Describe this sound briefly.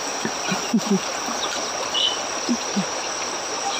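Steady high-pitched trill of crickets.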